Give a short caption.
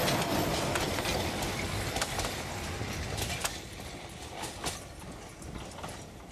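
MÁV Mk48 diesel-hydraulic narrow-gauge locomotive passing with one carriage.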